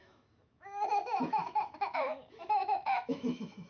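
Baby laughing in high-pitched squeals and giggles, starting about half a second in and lasting about three seconds.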